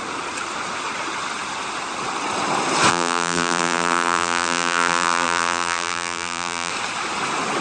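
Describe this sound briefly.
Sea surf washing onto the shore.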